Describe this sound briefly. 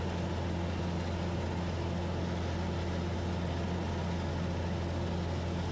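Kubota DC-105X combine harvester's diesel engine running steadily under harvesting load, a loud, even drone heard from the operator's seat.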